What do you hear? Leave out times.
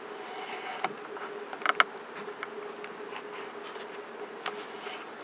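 Cord being pulled and wrapped around wooden poles while a lashing is tied: soft rustling with a few short, sharp creaks and clicks.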